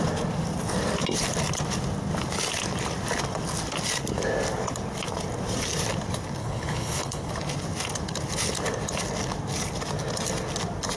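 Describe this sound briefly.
A spark plug being loosened with a hand-turned T-handle plug socket: irregular light metallic clicks and rustling from the work glove gripping and turning the tool.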